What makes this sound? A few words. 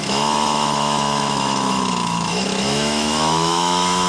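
model airplane engine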